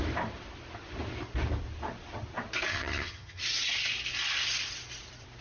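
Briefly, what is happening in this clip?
Laundry being handled at an open front-loading washer.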